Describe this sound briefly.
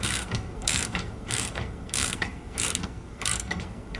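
Socket ratchet being swung back and forth to tighten a flail chain bolt on a muck spreader rotor.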